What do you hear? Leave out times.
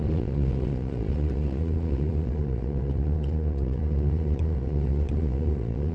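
Steady engine and tyre rumble of a vehicle driving along the highway, heard from inside the cab.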